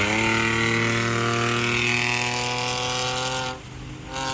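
Car engine at high revs under hard acceleration: the note climbs for about half a second, then holds high and steady. It eases off briefly about three and a half seconds in, then picks up again.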